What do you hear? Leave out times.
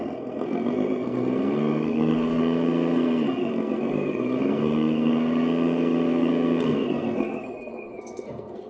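Simulated truck engine sound from the RC Mercedes-Benz SK 10x6's onboard sound module, played through its speaker and following the transmitter's throttle.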